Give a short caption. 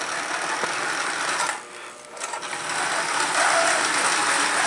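1960s Marx Santa Fe toy electric train running around its metal track: the locomotive's motor whirs and the wheels rattle on the rails. The sound swells and drops away several times.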